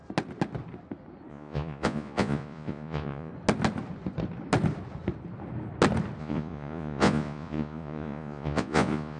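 Aerial firework shells bursting in a rapid, irregular string of sharp bangs, about two a second, each trailing off in an echo.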